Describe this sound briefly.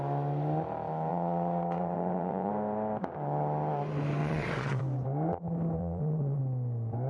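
VW Golf MK8 GTI's 2.0-litre turbocharged four-cylinder engine through an Armytrix turbo-back valvetronic exhaust with a 200-cell sport cat, being driven hard: the revs climb and fall again and again.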